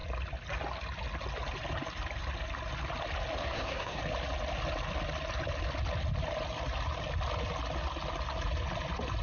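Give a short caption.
Water trickling and dribbling steadily through mud and shallow water at a dug-out fish trap.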